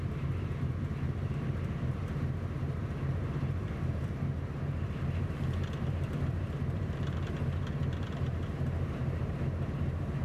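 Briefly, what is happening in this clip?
A steady low engine drone with a fast, even throb, holding the same level throughout.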